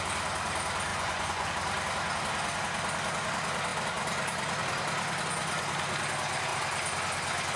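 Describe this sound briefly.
2002 Harley-Davidson Electra Glide Ultra Classic's Twin Cam 88 V-twin engine: a few small clicks.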